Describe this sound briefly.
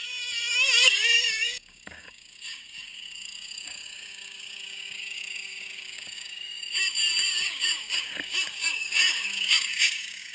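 Small motor of a radio-controlled Arctic Cat snowmobile model whining, its pitch wavering up and down with the throttle.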